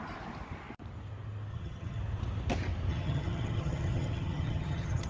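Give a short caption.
Inline skate wheels rolling over concrete, with scattered sharp knocks and clicks as the skates land and strike the surface.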